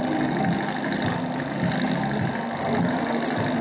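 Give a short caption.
Milling machine running steadily.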